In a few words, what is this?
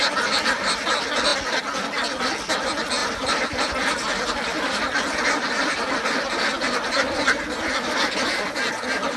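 duck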